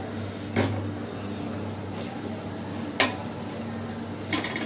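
Mustard oil heating in a kadai over a high gas flame: a few sharp, scattered ticks and pops over a faint low hum.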